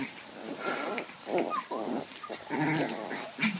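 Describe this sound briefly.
Chihuahua puppy making a string of short, whiny bleat-like vocalisations while sucking on a plush toy.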